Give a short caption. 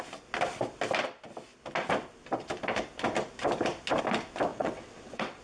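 A cat pawing and scratching rapidly at a plastic sheet and the bottom of the door behind it.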